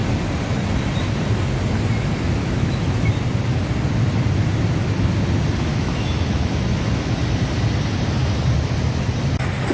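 A jet of water pouring from a pipe outlet and splashing steadily into floodwater, a constant rushing splash. The sound shifts slightly near the end.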